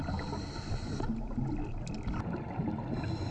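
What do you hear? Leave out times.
Scuba breathing underwater: exhaled bubbles from a regulator rumbling and gurgling past the camera.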